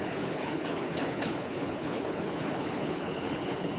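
Interior of an R160A subway car running through the tunnel: a steady rumble of wheels on rail, with two sharp clicks of the wheels a little over a second in.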